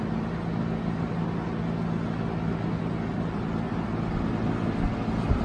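Airworks 20-inch box fan (Lasko 20BA, PSC motor) running steadily: an even rush of air over a low motor hum. Near the end, the fan's airflow starts buffeting the microphone with an uneven low rumble.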